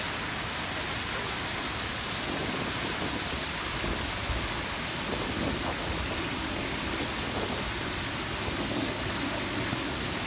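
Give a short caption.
Large palace fountain jets and cascades splashing and falling into the basin, giving a steady, even rush of water.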